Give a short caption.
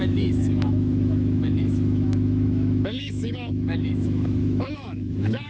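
Car engine idling steadily at a constant pitch close by, with voices talking over it.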